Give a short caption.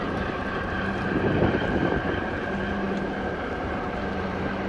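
Ship engines droning steadily as a large container ship and a harbor tugboat pass close by.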